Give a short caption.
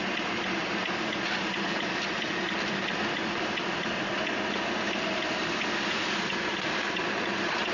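Car cabin noise while driving on a snowy road.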